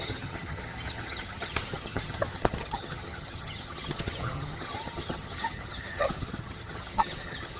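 A flock of white domestic ducks feeding, with faint scattered clicks and taps of bills pecking at rice, grass and a plastic feed bag. A few short, soft calls come in the middle.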